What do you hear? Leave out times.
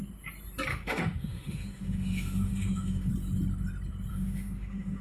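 JCB 3DX backhoe loader's diesel engine running steadily under load as the backhoe bucket digs into soil.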